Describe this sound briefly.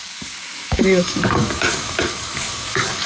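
A knock of the pan and a few clatters.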